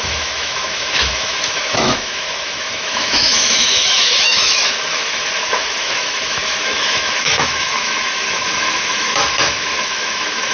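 Kitchen clatter: several sharp knocks of metal cookware and utensils, the loudest about two seconds in and a quick pair near the end, over the steady hiss of a steaming pot of spaghetti. A louder hiss swells for about a second and a half around four seconds in.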